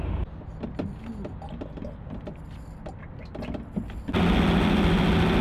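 Small clicks and knocks of hands and tools working in a boat's engine bay. About two-thirds of the way in, a loud, steady engine noise from the boat's inboard engine cuts in suddenly.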